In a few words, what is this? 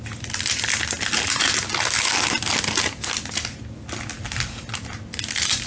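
card pack wrapper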